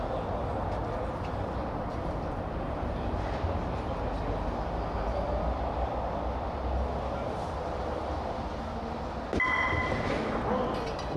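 A bowling ball strikes the wooden bolos about nine and a half seconds in, a single sharp knock with a short ringing clack, knocking a pin down. It stands over a steady low background noise in the bowling hall.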